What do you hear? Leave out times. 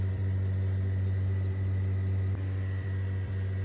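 Steady, loud low mechanical hum with a faint high whine above it, unchanging.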